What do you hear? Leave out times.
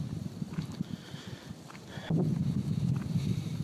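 Low crackling rumble on a phone microphone, typical of wind buffeting and handling noise.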